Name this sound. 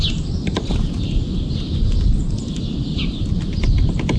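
birds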